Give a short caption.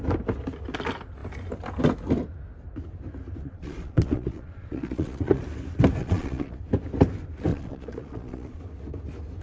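Cardboard boxes being handled and shifted inside a cardboard carton by gloved hands: irregular knocks, scrapes and rustles of card against card, over a low steady background rumble.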